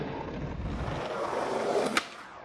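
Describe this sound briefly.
Skateboard wheels rolling over pavement, growing louder.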